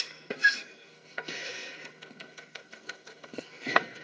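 Chef's knife on a wooden butcher-block board mincing smashed garlic: a couple of clinks of the blade early on, a short scrape, then a quick run of light chopping taps with one louder knock near the end.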